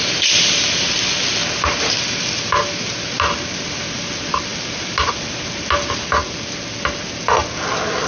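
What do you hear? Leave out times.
Bacon-wrapped enoki mushrooms frying on a round grill plate.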